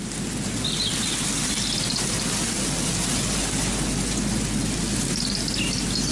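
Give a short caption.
Woodland ambience.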